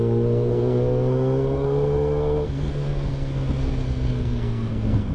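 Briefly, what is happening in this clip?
Dyno-tuned Kawasaki sport bike engine pulling up through the revs.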